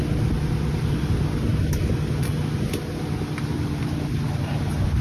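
Steady low rumble aboard a fishing boat at sea, the engine's hum mixed with wind on the microphone. A couple of light knocks come about two and three seconds in.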